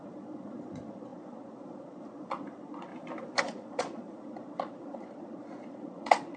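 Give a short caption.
Scattered sharp clicks and crackles of plastic toy packaging being handled as a figure's coin accessory is worked out of it.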